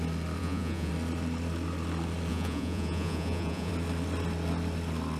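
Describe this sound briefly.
Small Johnson outboard motor running steadily at low throttle, pushing a small boat along with an even hum.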